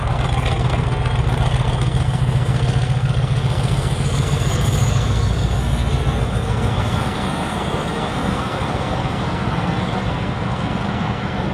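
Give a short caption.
Class 50 diesel locomotive's English Electric 16-cylinder engine growing steadily louder as the train approaches.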